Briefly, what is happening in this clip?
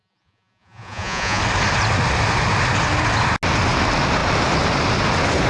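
Wind rushing over a camera microphone during parachute canopy flight.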